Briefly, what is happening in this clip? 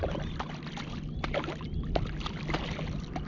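A hooked fish thrashing at the surface beside a kayak.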